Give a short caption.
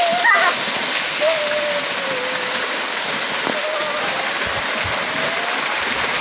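Water pouring from a pipe into a concrete irrigation pool, a steady rushing splash.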